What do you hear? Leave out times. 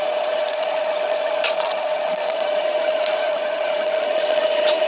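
A steady, even whine over a faint hiss, with a few scattered clicks.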